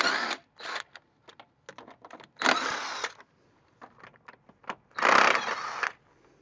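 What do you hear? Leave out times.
Bolts on a crankcase ventilation filter housing being undone.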